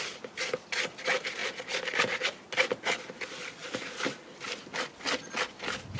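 A plastic spatula stirring gritty resin mortar, thickened resin mixed with sand and perlite, in a plastic cup: repeated scraping strokes against the cup wall, about two to three a second.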